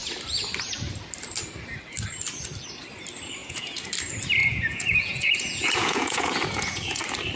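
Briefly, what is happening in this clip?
A plastic carrier bag rustling and crinkling as gray langurs are hand-fed from it, with many small irregular clicks and crackles, and short high chirps now and then.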